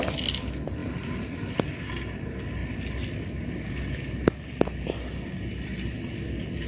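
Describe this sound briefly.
Battery-powered Railking toy train and its wagons running on plastic track.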